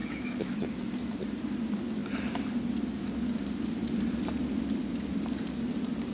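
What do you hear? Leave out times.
Night insects trilling steadily in a high, pulsing chorus over a low steady rumble, with a few faint ticks.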